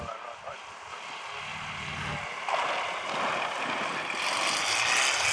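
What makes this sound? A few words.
light aircraft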